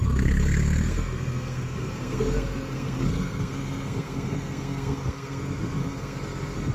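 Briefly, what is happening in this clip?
A John Deere 5310 farm tractor's three-cylinder diesel engine running, heard in short clips that cut in and out abruptly.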